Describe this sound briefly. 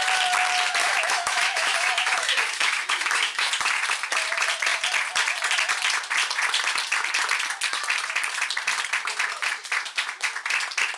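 Small audience applauding.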